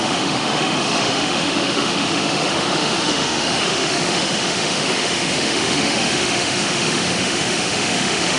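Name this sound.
traffic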